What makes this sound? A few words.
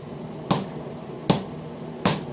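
sledgehammer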